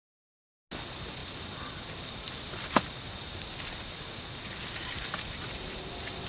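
Insects singing, a steady high buzz with repeated chirps, coming in after about a second of silence. One sharp snap sounds about three seconds in.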